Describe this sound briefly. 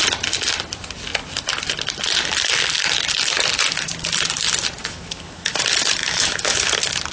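Clear plastic bag of roller bearings crinkling and rustling as it is handled and worked open.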